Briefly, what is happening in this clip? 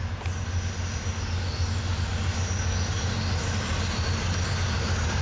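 Norfolk Southern diesel locomotive's air horn sounding for a grade crossing. There is one long chord blast.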